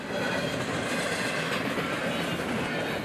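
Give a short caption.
Empty double-stack well cars of a freight train rolling past close by, steel wheels clacking over rail joints over a steady rumble.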